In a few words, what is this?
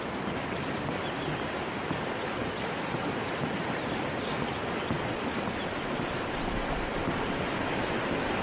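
creek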